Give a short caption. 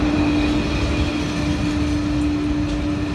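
Trains moving through a railway station.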